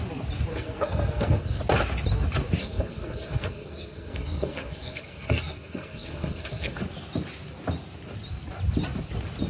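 Irregular knocks and thuds of feet shuffling on wooden jetty planks while men haul hand over hand on a long rope, over a low rumble.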